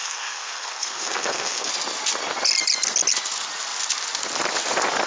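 A short, high-pitched chirping trill of rapid pulses about two and a half seconds in, over faint rustling.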